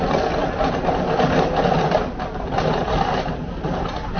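Steady din of a busy street, with traffic noise in it.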